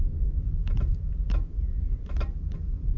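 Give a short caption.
Great spotted woodpecker pecking at food.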